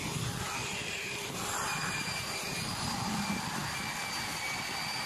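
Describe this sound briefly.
Electric drill spinning a small wire wheel brush against rusty steel to strip the rust.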